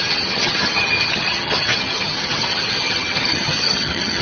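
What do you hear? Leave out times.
Forest insects droning steadily at a high pitch.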